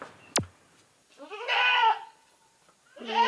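A goat bleating twice: a short, quavering bleat about one and a half seconds in and a longer, steadier one starting near the end. Before the bleats a hiss fades out and there is a single sharp click about half a second in.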